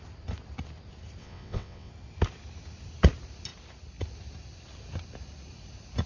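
A long-handled metal digging tool striking into soil and roots, about nine separate chopping strikes at irregular intervals, the loudest about halfway through, as a medicinal tuber is dug out of the ground.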